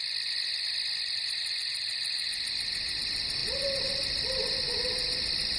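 Night-time nature ambience: a steady high chirring of crickets, with an owl giving three short hoots about three and a half to five seconds in.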